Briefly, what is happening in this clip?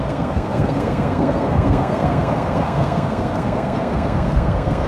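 Steady hiss and rumble of car traffic on a wet steel-grate bridge deck, with wind buffeting the microphone.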